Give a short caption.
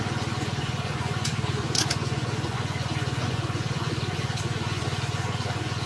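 A steady low mechanical hum.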